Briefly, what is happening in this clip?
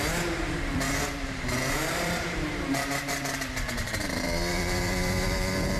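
Generic Trigger SM 50's 50cc two-stroke engine with an aftermarket Turbokit exhaust, ridden at steady high revs over wind rush on the microphone.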